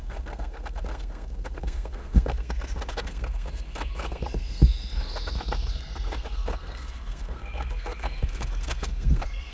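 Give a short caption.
Fine-tipped pen scratching and tapping on paper in quick, dense strokes while sketching, with a few louder knocks, over a steady low hum.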